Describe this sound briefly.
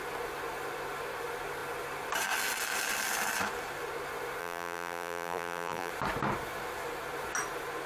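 Metal tools and parts clinking and knocking against a steel moped frame during fitting work.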